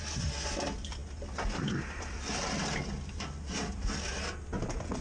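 Charcoal being handled at a kettle grill: a string of rough scrapes, rustles and short clinks from the briquettes, the paper charcoal bag and the grill's metal, loudest about half a second in and again about two and a half seconds in.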